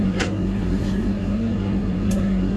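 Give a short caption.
A steady machine hum with a constant low tone, and a few faint soft clicks and splats as raw chicken strips are dropped into a thick yogurt marinade.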